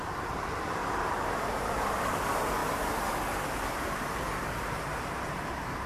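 Distant, steady rumble of a jet airliner at cruise altitude, an Airbus A330-343 with Rolls-Royce Trent 700 engines, swelling slightly a couple of seconds in and then easing.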